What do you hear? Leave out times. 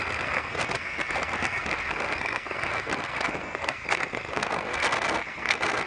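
Steady wind buffeting and crackle on a motorcycle-mounted camera's microphone at road speed on a Derbi Terra Adventure, with the bike's engine and tyre noise running beneath.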